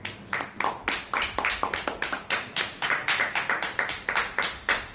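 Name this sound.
clapping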